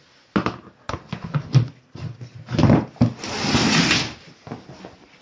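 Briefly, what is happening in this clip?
Plastic storage tub and its lid being handled.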